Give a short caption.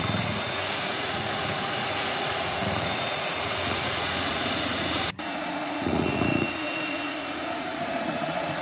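Electric hand mixer running steadily, its beaters whipping eggs, sugar and ovalet emulsifier into a sponge-cake batter.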